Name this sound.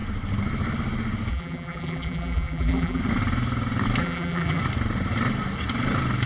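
ATV engine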